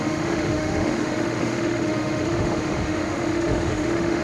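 Steady drone of a car ferry's engines and machinery: a constant hum over an irregular low rumble.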